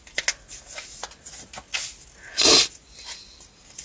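A pause in a woman's talk: a few faint clicks, then one short, sharp intake of breath about two and a half seconds in.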